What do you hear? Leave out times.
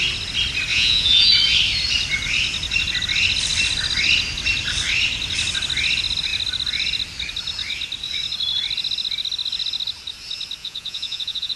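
Outdoor nature sound: a steady, high, finely pulsing insect trill like a cricket's.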